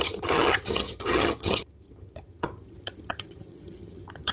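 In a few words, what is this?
food chopper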